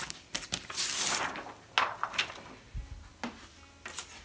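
Crinkly rustling and crackling of a plastic sheet as a sticky cutting mat is handled and pulled free, with a few sharp clicks and taps, the loudest rustle about a second in.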